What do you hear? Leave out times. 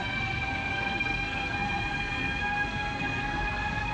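CRH 'Harmony' high-speed electric train pulling out of the station, its traction motors whining over the rumble of the wheels.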